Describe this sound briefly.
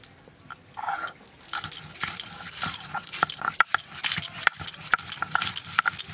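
Stone muller rocked over a flat stone grinding slab (sil-batta), grinding mustard seeds and green chillies into a wet paste.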